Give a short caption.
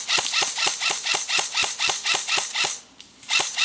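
M4-style airsoft carbine firing on full auto: rapid, evenly spaced shots in about six bursts.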